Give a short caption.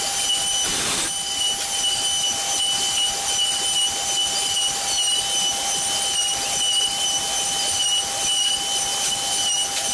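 CNC Shark router carving a wooden panel: the router spindle runs with a steady high whine as the bit cuts the wood.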